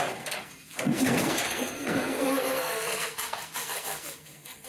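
Aerosol spray can spraying with a loud hissing, sputtering buzz that fades out near the end.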